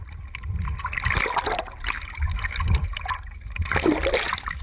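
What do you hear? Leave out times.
Sea water rushing and splashing over a handheld action camera as a kiteboarder is pulled through choppy water, with wind buffeting the microphone; the sound surges and drops unevenly as the camera dips into the water and comes out again.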